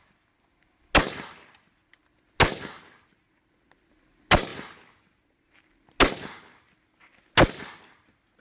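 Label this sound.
rifle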